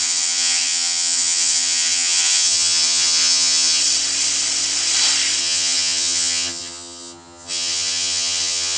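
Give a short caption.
Plasma cutter cutting steel.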